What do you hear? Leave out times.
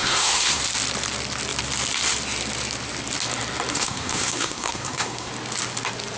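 Plastic bubble wrap crinkling and crackling irregularly as hands press and move over it.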